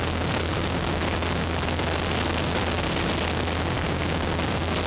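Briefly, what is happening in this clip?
Great Lakes biplane's piston engine and propeller droning steadily in level cruise, with a steady low pitch under a heavy rush of wind noise on the exposed camera microphone.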